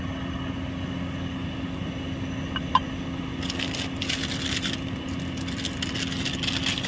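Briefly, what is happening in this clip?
Portable gas camping stove burner running steadily under a cooking pot.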